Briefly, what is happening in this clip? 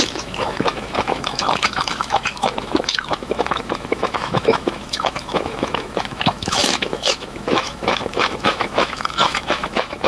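Close-miked eating sounds: crunching bites and wet chewing as a large prawn is bitten into and eaten, with many sharp crackles throughout.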